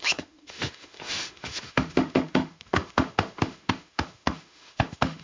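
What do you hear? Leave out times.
Gloved hands rubbing and brushing over clothing in a body pat-down.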